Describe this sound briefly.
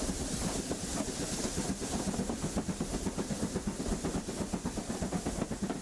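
BR Standard Class 7 'Britannia' two-cylinder Pacific steam locomotive working a train, heard from behind the engine: rapid, steady exhaust beats with rail noise.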